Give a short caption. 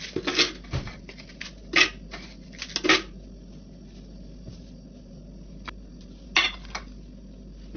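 Plain tea biscuits being snapped and dropped into a plastic blender jug.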